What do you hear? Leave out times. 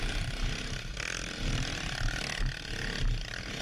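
Dirt bike engine running on a rough trail, revving up and down continually as the throttle is worked, with frequent sharp knocks and jolts from the bumpy ground.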